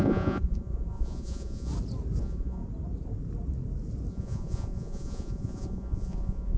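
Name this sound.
kite flute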